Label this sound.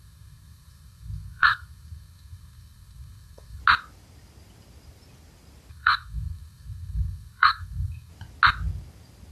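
clicks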